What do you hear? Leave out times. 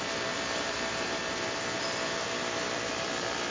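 PVC shrink film blowing machine running steadily: an even mechanical noise from its motors and film rollers with several steady tones held through it.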